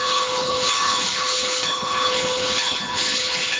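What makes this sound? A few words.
steam train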